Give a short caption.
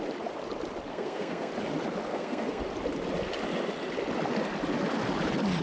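Fast river water rushing through a riffle.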